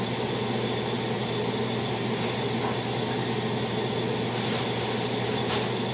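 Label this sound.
appliance fan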